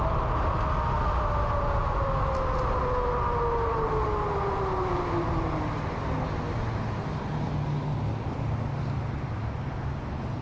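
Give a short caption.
Electric hub motor of an Ariel Rider X-Class e-bike whining.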